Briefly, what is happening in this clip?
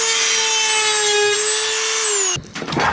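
Dremel rotary tool with a cutoff disc cutting through thin stainless steel shim stock.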